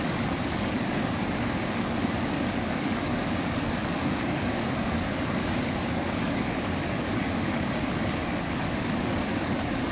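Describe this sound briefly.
Steady rushing of water pouring over a concrete dam spillway into churning whitewater, an even, unbroken noise.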